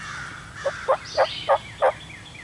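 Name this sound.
turkey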